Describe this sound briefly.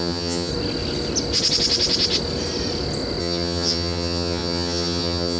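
Insects in a morning chorus.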